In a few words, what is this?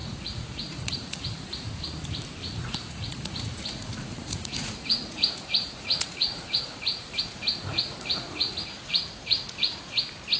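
bird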